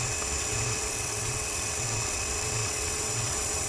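Steady whir of a small electric motor driving a rotating display turntable, with a low throb pulsing about two to three times a second.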